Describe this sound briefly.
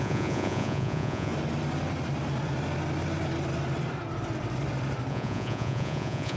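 Turbocharged LS V8 of a methanol-burning Fox Body Mustang street car running while it drives slowly in traffic, heard loud and steady from inside the cabin with the window down.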